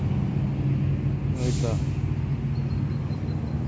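Steady low rumble of a nearby motor vehicle engine running, with a short hiss about halfway through.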